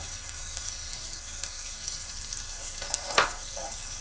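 Chopped green chillies sizzling in hot oil in a nonstick frying pan, a steady high hiss. Two sharp knocks cut through it, one at the start and a louder one about three and a half seconds in.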